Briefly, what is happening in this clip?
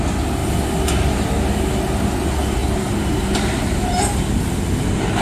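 Heavy road-work machinery running steadily, a Bobcat skid-steer loader working with an asphalt milling machine, its engine drone low and continuous.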